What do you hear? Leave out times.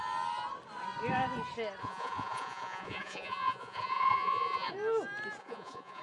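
Several high-pitched young female voices yelling a cheer, many of the calls drawn out long and overlapping, as a softball team cheers on its batter.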